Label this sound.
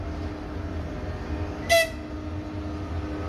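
train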